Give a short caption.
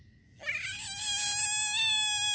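A frog's distress scream.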